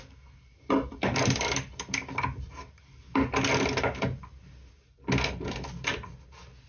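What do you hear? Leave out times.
Socket ratchet wrench clicking in short repeated bursts, as the nuts on stainless steel keel bolts are tightened down through a fiberglass hull.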